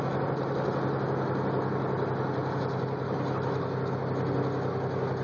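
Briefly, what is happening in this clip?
Steady engine drone and tyre noise heard inside the cabin of a vehicle driving along at a constant speed, with a low hum that holds one pitch.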